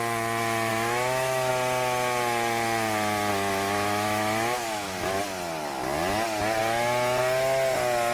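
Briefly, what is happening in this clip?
Stihl 070 two-stroke chainsaw running at full throttle under load, ripping lengthwise along a log.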